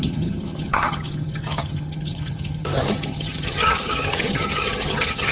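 Gond (edible gum) frying in hot desi ghee in an aluminium karahi: a steady sizzle with many small pops as the gum puffs up, and a metal spoon stirring and scraping against the pan in the second half. A sharp double knock about half a second in.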